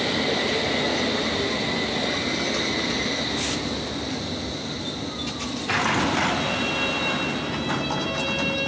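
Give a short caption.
London Underground S Stock electric train arriving and braking to a stop, its motor whine falling in pitch over the rumble of the wheels.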